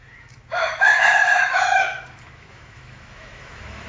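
A rooster crows once, about half a second in, loud and lasting about a second and a half.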